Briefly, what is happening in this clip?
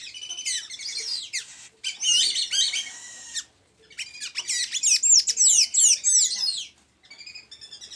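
Caged sanhaço (pipira azul, a Thraupis tanager) singing.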